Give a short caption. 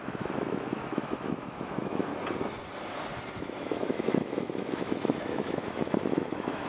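Road traffic noise and irregular wind buffeting on the microphone of a camera moving along a bus lane beside slow traffic.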